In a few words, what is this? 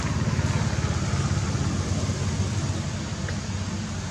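vehicle engine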